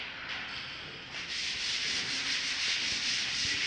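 A steady, rasping scrape with a fast, even pulse, like something being rubbed or sanded, setting in about one and a half seconds in.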